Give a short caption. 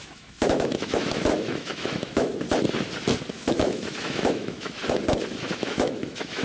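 Daytime ground-fired fireworks in the Valencian mascletà style.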